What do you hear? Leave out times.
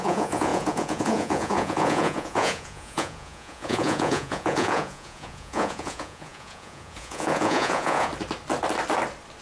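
Steel stiletto heel of a leather boot pressing and grinding into a rubber basketball, giving a rapid rubbing, scraping noise in about four bursts.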